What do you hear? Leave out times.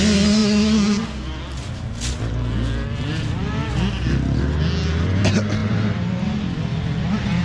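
Dirt bike engines revving up and down as riders go round a motocross track. Several bikes are heard at once, their pitch rising and falling with each throttle and gear change.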